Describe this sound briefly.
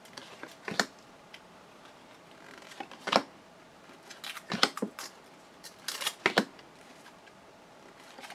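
Trading cards being flipped through in the hands, one card slid from the front to the back of the stack after another: a string of short card-stock clicks and brief scrapes at irregular intervals.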